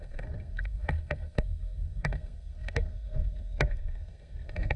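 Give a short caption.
Underwater sound through a GoPro's waterproof housing inside a sinking crab trap: a heavy low rumble of water with many sharp clicks and knocks from the trap's frame and line.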